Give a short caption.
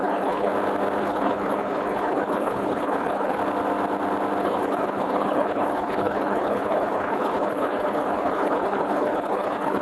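Tandem paramotor trike's engine and propeller running in flight at a steady, unchanging throttle: a continuous drone.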